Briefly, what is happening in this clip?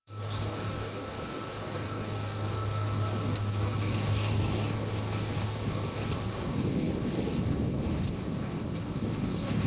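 BR Class 25 diesel locomotive D7628 'Sybilla', its Sulzer six-cylinder engine running with a steady low drone and a few thin steady tones above it as it rolls slowly up and alongside, growing louder as it nears.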